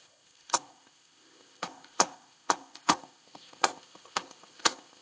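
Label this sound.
handbrake ratchet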